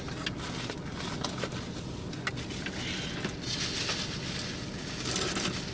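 Steady low hum inside a car cabin, with small clicks and soft rustles of napkins and takeout packaging being handled.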